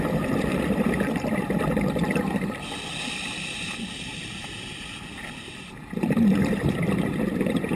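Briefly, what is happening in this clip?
Scuba diver breathing through a regulator underwater: a hiss on each inhale alternates with a gush of bubbling exhaled air, four slow breaths in all.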